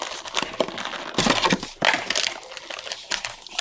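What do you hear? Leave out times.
Cardboard trading-card box torn open and the foil-wrapped card packs inside crinkling as they are pulled and handled, in several bursts of tearing and rustling.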